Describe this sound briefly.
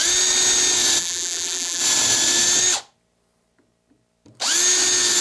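Cordless drill running at a steady speed, boring bolt holes through a laminated chipboard block.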